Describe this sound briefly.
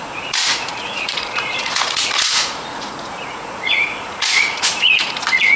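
Stinger R34 spring-action airsoft rifle being cocked and fired over and over.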